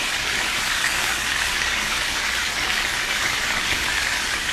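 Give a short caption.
Chicken leg quarters frying in a pan of butter and olive oil: a steady, dense sizzle and crackle of hot fat.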